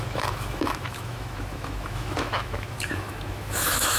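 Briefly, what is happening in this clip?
Close-miked eating: a person biting and chewing stewed chicken feet from a spicy cucumber salad.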